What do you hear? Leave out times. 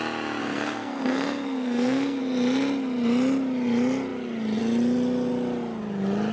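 Chevrolet Corvette C4's V8 held at high revs during a burnout.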